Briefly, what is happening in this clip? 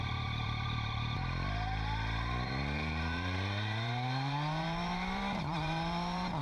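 Yamaha FZ-09's three-cylinder engine heard close up while ridden: running steadily.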